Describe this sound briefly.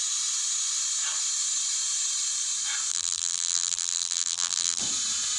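Sound decoder in a Bachmann OO gauge Southern H2 Atlantic model locomotive playing a loud, steady steam hiss through its small speaker.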